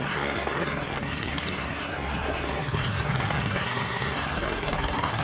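Race motorcycles and support cars driving past close by, engines running steadily, with a motorcycle going by loudest about two and a half seconds in.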